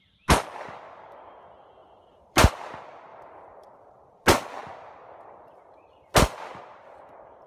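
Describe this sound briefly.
Eleven single shots from a semi-automatic handgun.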